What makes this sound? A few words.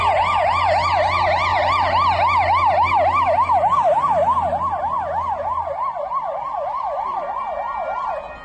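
siren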